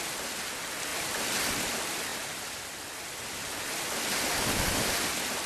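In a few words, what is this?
ocean waves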